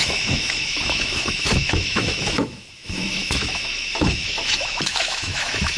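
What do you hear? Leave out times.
Steady high-pitched chorus of night insects, broken off abruptly a few times.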